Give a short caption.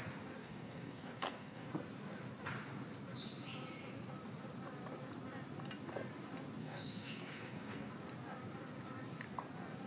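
Steady high drone of summer insects throughout.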